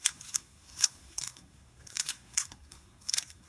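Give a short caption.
A 3x3 speedcube being turned with bare feet.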